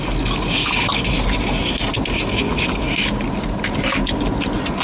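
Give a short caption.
Close-up chewing and biting of chicken, with irregular crunches and small clicks scattered throughout, over a faint low steady hum.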